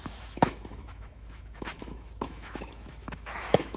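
Tennis rally: two sharp racket strikes on the ball about three seconds apart, about half a second in and near the end, with fainter hits and players' footsteps scuffing on the sand-filled artificial grass court in between.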